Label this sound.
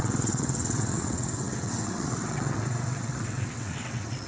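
motorcycle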